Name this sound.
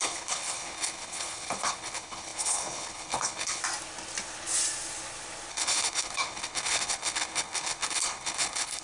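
stirring pan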